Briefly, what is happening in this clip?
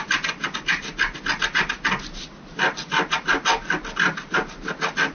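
Wooden scratch stylus scraping the black coating off a scratch-art card in quick, short, repeated strokes.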